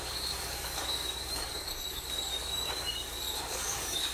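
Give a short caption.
Bulldozer working: its diesel engine runs steadily under a constant high-pitched squeal from its steel crawler tracks.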